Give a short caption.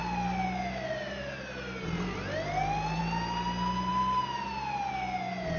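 A wailing emergency siren.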